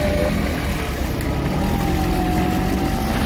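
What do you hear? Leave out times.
Off-road SUV engine running with a steady low rumble and a thin, wavering high tone over it.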